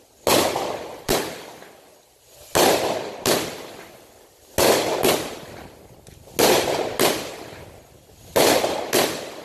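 Aerial fireworks going off shot after shot: sharp paired bangs, the second coming about half a second after the first, repeating about every two seconds, six pairs in all. Each bang trails off in a short crackle.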